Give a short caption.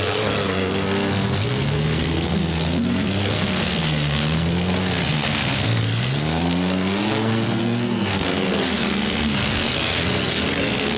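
Several four-cylinder demolition derby cars' engines running at once, repeatedly revving up and dropping back, their pitches overlapping.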